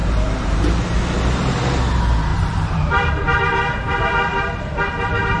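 Street traffic: a vehicle passes with an engine rumble and tyre hiss. A little past halfway a vehicle horn starts blowing a steady, held note, with one brief break, until the end.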